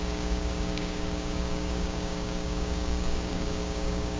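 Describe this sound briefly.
Steady electrical mains hum with a hiss of static.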